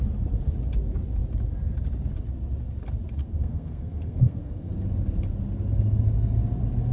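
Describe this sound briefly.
Cabin sound of a 1999 Jeep Grand Cherokee V8 driving.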